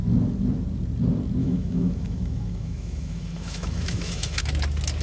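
Low rumble of wind and handling noise on a handheld camera's microphone inside a truck cab, with a run of light clicks and taps from about three and a half seconds in.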